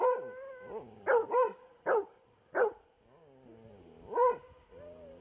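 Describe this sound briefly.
A dog barking repeatedly in short, high-pitched barks, about ten in all, several coming in quick runs of two or three.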